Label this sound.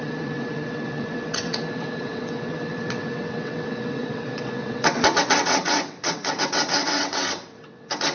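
ratchet wrench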